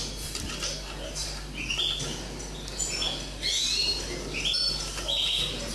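Linnet × canary hybrid (mule) singing: short twittering phrases of quick chirps and trills, coming about once a second.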